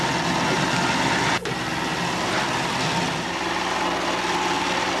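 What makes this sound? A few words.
motor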